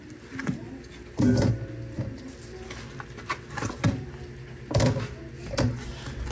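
Kitchen clatter: about six irregularly spaced knocks, several followed by a short ring, the loudest about a second in.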